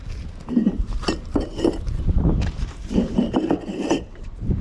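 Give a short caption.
Fired clay bricks knocking and clinking against one another as they are lifted from a stack and set down by hand, in a string of sharp, irregular knocks.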